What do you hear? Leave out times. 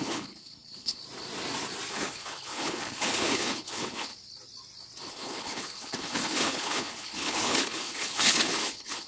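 Irregular rustling and tearing sounds in uneven bursts with short pauses, over a steady high insect drone.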